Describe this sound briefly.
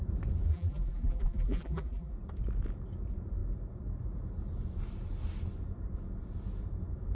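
Car cabin noise while driving: a steady low rumble of engine and tyres, with a few faint clicks and rattles.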